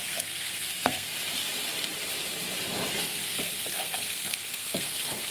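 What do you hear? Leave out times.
Chopped onion sizzling as it fries in oil in a pan, stirred with a wooden spatula that scrapes and taps against the pan now and then.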